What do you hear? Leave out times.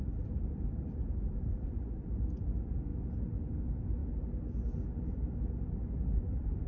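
A car driving on city streets, with a steady low rumble of engine and tyre noise.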